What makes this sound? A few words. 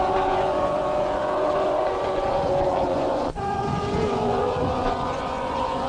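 race car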